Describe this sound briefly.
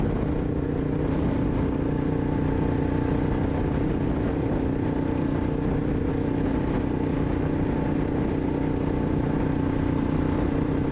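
2006 Arctic Cat 500 ATV's single-cylinder four-stroke engine running at a steady pitch, with no revving.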